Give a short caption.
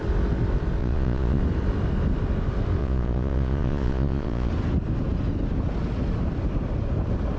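A vehicle being driven: steady engine and road noise with a heavy low rumble throughout.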